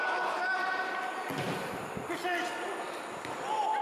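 A football kicked hard with a single thud about one and a half seconds in, as a corner is struck into the box, amid players' shouts across the pitch.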